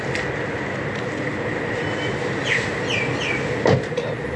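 Steady street background noise, with a few short descending chirps a little past halfway and a single sharp click near the end.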